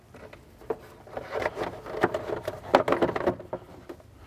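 Hard plastic air-intake duct being worked into place in a car's engine bay: scraping and rubbing of plastic with a quick run of small clicks and knocks, busiest in the middle, and one sharp click near the end.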